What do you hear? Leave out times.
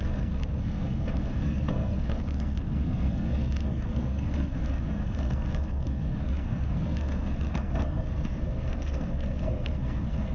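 Mountain bike ridden over rough ground, heard from a bike- or rider-mounted GoPro: a heavy steady rumble of wind on the microphone and tyres on the trail, with many small rattles and clicks from the bike.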